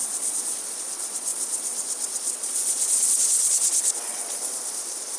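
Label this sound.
insect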